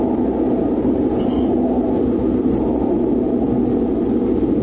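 Steady road noise inside a car driving at highway speed: tyre roar and engine drone heard through the cabin.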